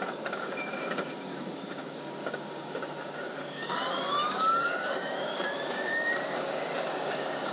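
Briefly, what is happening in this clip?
JR 373 series electric train running, its sound sped up fivefold: a fast clatter of wheels over rail joints and points under steady running noise.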